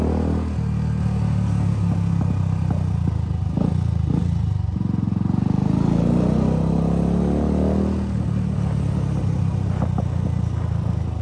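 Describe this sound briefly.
Royal Enfield Bullet's single-cylinder four-stroke engine running as the motorcycle is ridden, a steady low beat whose pitch climbs and drops a few times with the throttle.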